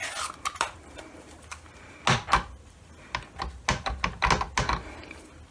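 Scattered light plastic clicks and taps from stamping tools being handled: a clear acrylic stamp plate and ink pad on the Stamparatus stamping platform. The sharpest tap comes about two seconds in, with a quick run of taps a little later.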